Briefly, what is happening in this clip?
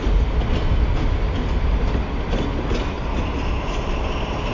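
Two coupled SNCF BB 67400-family diesel locomotives running light at low speed, their engines rumbling steadily, with scattered clicks of wheels passing over rail joints and points.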